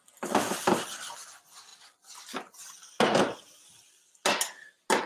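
Cookware clatter: half a dozen sharp clinks and knocks of a utensil and frying pan on a stovetop, spaced irregularly, the loudest about half a second in.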